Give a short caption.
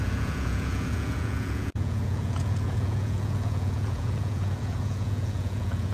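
A vehicle engine running steadily at low revs.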